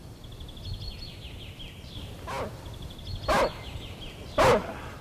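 A search-and-rescue dog barking four times, about a second apart, the first bark fainter than the rest. A songbird sings a fast high trill twice behind it.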